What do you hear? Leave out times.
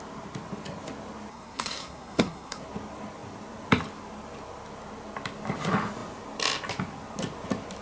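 Plastic K'nex pieces clicking and snapping as they are handled and fitted together, with brief rustles of handling.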